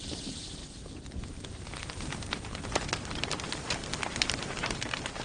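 Fire crackling: many sharp crackles over a steady rushing noise, getting busier about one and a half seconds in.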